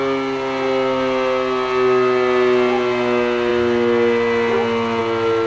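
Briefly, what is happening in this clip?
Darley Champion electro-mechanical civil-defense siren sounding a steady alert tone during a short-alert test, its chord of tones sagging slightly in pitch.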